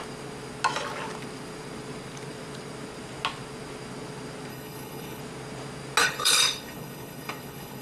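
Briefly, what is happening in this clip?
Metal spoon knocking and scraping against the inside of a pot of soup as it is stirred, in a dozen or so separate clinks.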